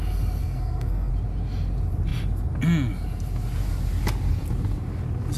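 Steady low road rumble heard inside the cabin of a car cruising slowly, tyres and engine droning together. A man clears his throat about halfway through, and a single click follows a second later.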